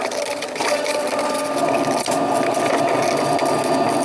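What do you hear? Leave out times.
Scissors cutting along a spiral line in a sheet of construction paper, a quiet run of many small snips and clicks as the blades close through the paper.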